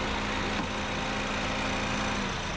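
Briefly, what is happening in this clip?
Honda Fit GD3's 1.5-litre four-cylinder engine idling with the air conditioning on; the AC compressor noise is fading out after a refrigerant top-up, which is taken to show the compressor was low on gas.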